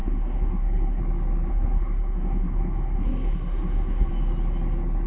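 Petrol straight-six engine idling steadily, a low even hum heard from inside the car's cabin.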